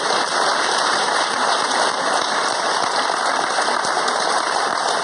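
Audience applauding: a dense, steady patter of many hands clapping.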